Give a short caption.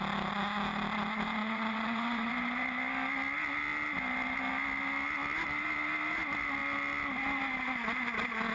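Radical SR4 race car engine heard from the cockpit at speed.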